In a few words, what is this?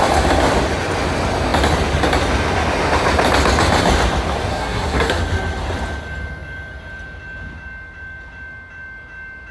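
freight train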